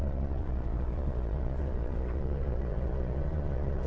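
Caterpillar C15 diesel engine of a Peterbilt 379 semi truck idling steadily with a low rumble, heard from inside the cab.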